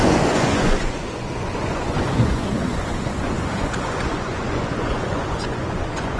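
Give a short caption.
Ocean swell surging and washing over a rock ledge, with wind buffeting the microphone.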